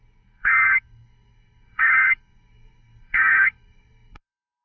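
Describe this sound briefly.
Emergency Alert System audio.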